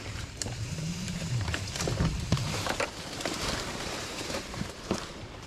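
Climbing rope sliding through a mechanical rope descender during a controlled descent, a steady rasping friction hiss with many small clicks and creaks from the rope and hardware.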